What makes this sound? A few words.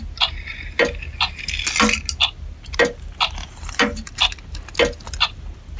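clock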